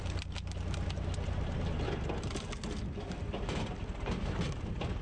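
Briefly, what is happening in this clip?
A log splitting and cracking as the spinning screw cone of a PTO-driven log splitter bores into it, with many sharp cracks. Under it, the diesel engine of a U445 DT 4x4 tractor runs steadily.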